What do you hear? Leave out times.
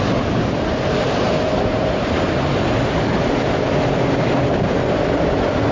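Waves and surf rushing through a rough inlet, with wind buffeting the microphone.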